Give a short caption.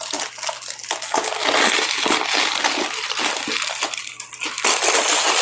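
Cellophane shrink wrap being torn off a DVD case and crumpled.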